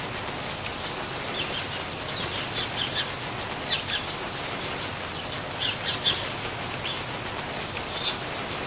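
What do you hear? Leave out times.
Steady rain falling, an even hiss.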